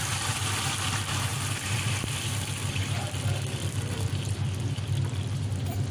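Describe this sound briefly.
Water being poured into a steel pot of hot oil and cumin seeds.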